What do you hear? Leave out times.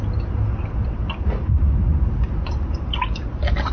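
Milk being poured from a carton into a milk pitcher, with a low rumble of handling and a few light knocks scattered through.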